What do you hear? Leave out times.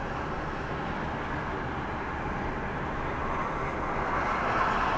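Car on the move, with steady engine and road noise heard from the car.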